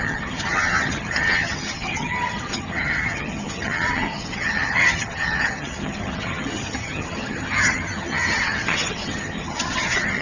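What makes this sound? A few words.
crow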